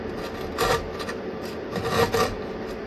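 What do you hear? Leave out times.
Small hand file rasping in short, uneven strokes against the edge of the switch cutout in a metal power-supply front panel, enlarging the opening so a replacement circuit breaker will fit.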